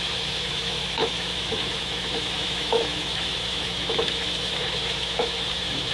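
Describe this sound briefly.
Flour-coated sandwich crackers frying in hot oil in a pan: a steady sizzle with a few sharp pops scattered through it.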